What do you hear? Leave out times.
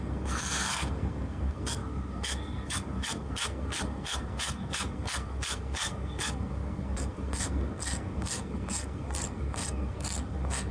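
Sandpaper rubbed by hand on a plastic model-kit part.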